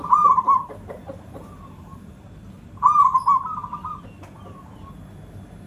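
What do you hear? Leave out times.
Local Javanese zebra dove (perkutut) cooing.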